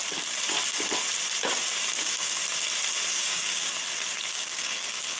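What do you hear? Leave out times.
Chopped onion, tomato and spices sizzling in oil in a non-stick frying pan.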